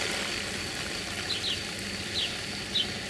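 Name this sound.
sprinkler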